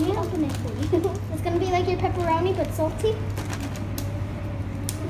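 Soft, low child's voice murmuring, with sharp clicks of scissors snipping a small plastic packet open, mostly in the second half, over a steady low hum.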